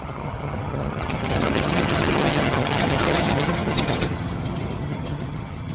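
A pickup truck drives past close by, its road noise swelling and fading, with a quick run of knocks at its loudest as its wheels cross the railroad tracks.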